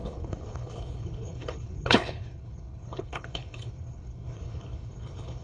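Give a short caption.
Skateboard knocking on asphalt: a handful of sharp clacks of the deck and tail hitting the street.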